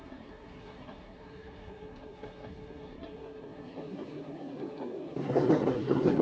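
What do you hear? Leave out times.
Train wheels rolling on steel rails, the rumble building steadily.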